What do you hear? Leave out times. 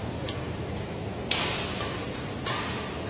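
Badminton rally.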